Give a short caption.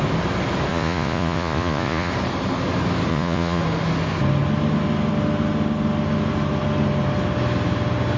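Ship's deck crane machinery running steadily while hoisting a net of tuna, its hum stepping up and down in pitch as the load shifts.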